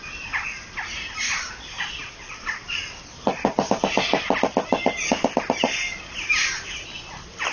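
Shoebill clattering its bill: a fast run of about seventeen sharp clacks, roughly seven a second, lasting about two and a half seconds, starting a little past the middle. Small birds chirp faintly in the background.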